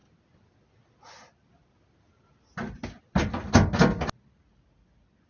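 A quick run of sharp knocks and clatter, a pair of knocks followed by a dense rattling lasting about a second, after a faint click and a soft rustle.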